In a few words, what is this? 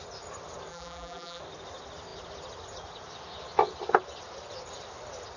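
hand tool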